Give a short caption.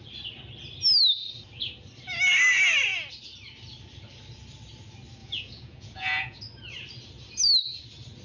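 Caged white-necked myna (raja perling) calling.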